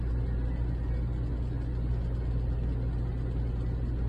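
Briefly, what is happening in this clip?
A steady low hum and rumble with no voices, unchanging throughout.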